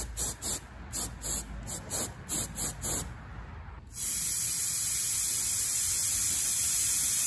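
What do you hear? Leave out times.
Oxygen hissing out of a cutting torch fed by a freshly rebuilt Victor regulator.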